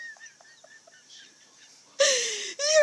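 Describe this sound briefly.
Baby laughing in high-pitched bursts with breathy gasps.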